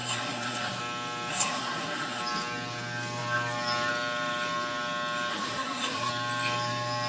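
Corded electric hair clippers on their shortest setting buzzing steadily as they trim the edges of the hair around the ear and sideburn, with a few faint clicks.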